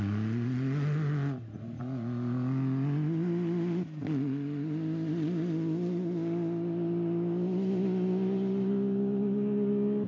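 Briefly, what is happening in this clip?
Rally buggy's engine running hard, its pitch climbing and falling again and again as it accelerates and lifts off. The sound breaks off and jumps abruptly a few times.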